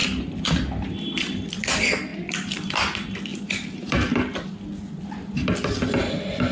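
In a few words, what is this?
steel plate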